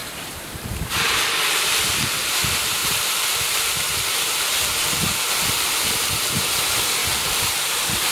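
Water poured into a hot pan of fried raw jackfruit and coconut paste, hissing with steam. The hiss starts suddenly about a second in and holds steady.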